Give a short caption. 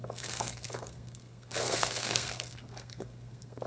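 Packaging crinkling and rustling as it is handled.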